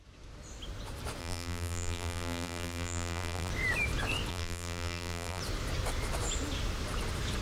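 Outdoor ambience fading in after a brief silence: scattered short bird chirps and calls over a steady low rumble.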